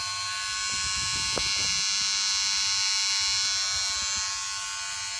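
Philips QT3310/15 cordless beard trimmer running: a steady, high-pitched electric buzz from its motor and blades.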